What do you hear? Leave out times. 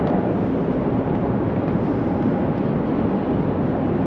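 Steady open-air city ambience.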